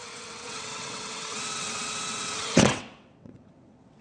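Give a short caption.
Cordless driver running a screw into an OSB wall panel.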